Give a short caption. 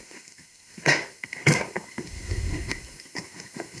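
Screws being fitted to fasten the service cover back onto a generator: a few sharp clicks and knocks of screw and tool against the cover, three of them loudest, with faint handling noise between.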